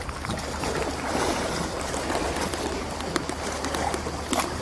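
Sea water washing and lapping at the shore as a steady wash, with a few faint clicks scattered through it.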